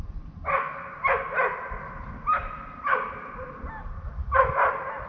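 An animal calling in a string of about seven short calls, each a steady note at one pitch with a sharp start, beginning about half a second in and coming at uneven intervals.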